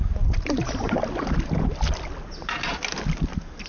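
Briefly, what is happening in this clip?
Kayak paddle strokes, with paddle blades dipping and splashing and water dripping off them in irregular strokes. Wind buffets the camera microphone for long stretches.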